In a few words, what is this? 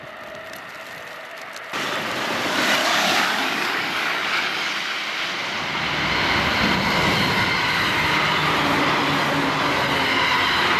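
train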